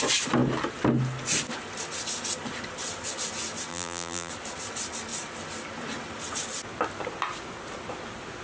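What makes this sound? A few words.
wire brush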